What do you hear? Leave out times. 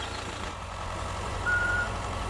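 Tractor engine running steadily.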